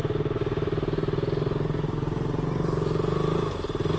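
Motorcycle engine running steadily while riding, its note dipping briefly about three and a half seconds in before picking up again.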